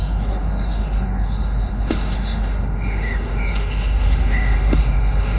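A golf club striking the ball on a short chip shot: one sharp click about one and a half seconds in. Birds chirp now and then over a steady low rumble.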